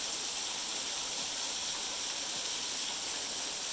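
Waterfall pouring from just behind its curtain of water: an even, steady hiss of falling water and spray.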